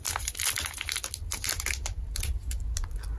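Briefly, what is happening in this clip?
Foil wrapper of a Pokémon booster pack crinkling and being torn open by hand.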